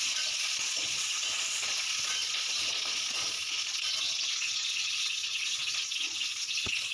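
Small onions (shallots) sizzling in hot oil in a kadai, stirred and scraped around with a perforated steel ladle, with a sharp knock of the ladle on the pan near the end.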